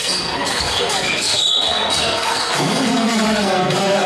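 A basketball bouncing on a sports-hall floor during play, with short high squeaks of sneakers and players' and spectators' voices in a large echoing hall; the voices grow louder near the end.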